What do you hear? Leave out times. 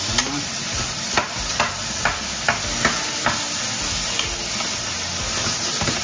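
Diced smoked meat and sliced onion sizzling in a nonstick frying pan while a wooden spatula stirs them, tapping and scraping against the pan.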